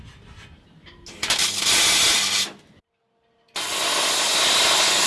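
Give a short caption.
MIG welder arc on aluminium: three spells of steady arc hiss.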